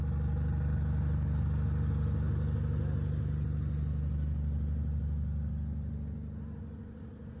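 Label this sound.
truck engine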